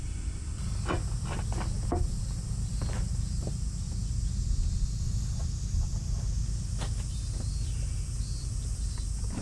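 Outdoor summer ambience: a steady high-pitched insect drone over a low, uneven rumble, with two sharp clicks about one and two seconds in.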